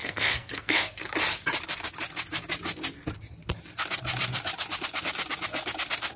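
Hand trigger spray bottle squirting cleaner onto a dirty engine bay, in rapid repeated spritzes, each a short hiss, with a couple of brief pauses. The cleaner is being sprayed on to soften the mold and grime before brushing.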